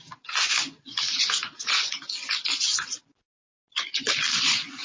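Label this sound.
handling noise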